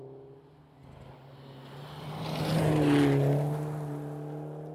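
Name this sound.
rally car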